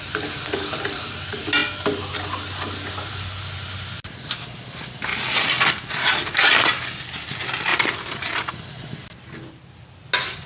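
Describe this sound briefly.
A krupuk puli rice cracker frying in a wok with a steady sizzle, while a metal spatula presses and turns it, scraping and knocking on the pan in sharp strokes now and then.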